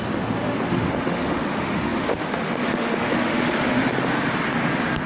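Steady city-street ambience: a low hum of traffic with wind on the microphone and a few faint clicks. The sound drops out suddenly for a moment near the end.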